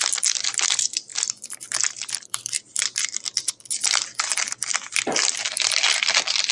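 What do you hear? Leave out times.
Foil trading-card pack wrapper being crinkled and torn open by hand.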